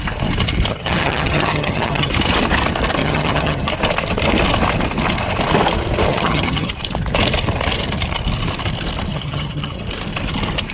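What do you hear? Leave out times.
Mountain bike riding down a rough, stony track.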